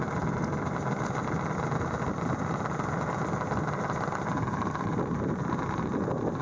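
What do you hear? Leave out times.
Several snowmobile engines running and pulling away across the snow.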